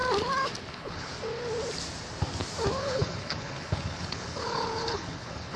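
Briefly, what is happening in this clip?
A cat meowing repeatedly.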